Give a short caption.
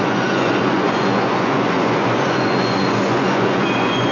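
Bombardier R142 subway train pulling out and running into the tunnel: a steady, loud rumble.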